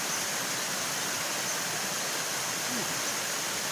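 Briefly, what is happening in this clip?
Steady rush of water from a small waterfall pouring over a concrete river weir.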